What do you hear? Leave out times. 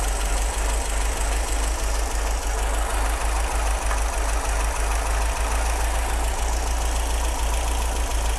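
MGB's 1.8-litre B-series four-cylinder engine idling steadily on twin SU carburetors while the carburetors are being balanced.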